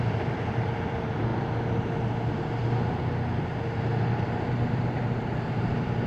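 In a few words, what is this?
vehicle engine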